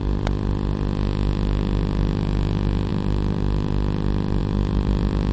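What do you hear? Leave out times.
Steady hum of many evenly stacked tones that holds one pitch, picked up through a Blade 120SR micro helicopter's onboard FPV camera and video link in flight.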